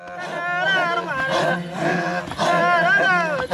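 Maasai men chanting in a group: a steady, deep guttural drone runs under higher voices that slide up and down. The sound fades in at the start.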